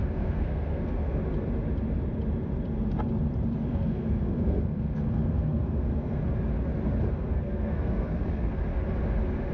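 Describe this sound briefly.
Steady road noise during a bicycle ride.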